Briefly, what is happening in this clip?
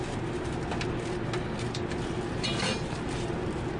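Light scraping, crackling and clicking as crisp waffles are handled and their edges trimmed with a serrated knife, over a steady hum.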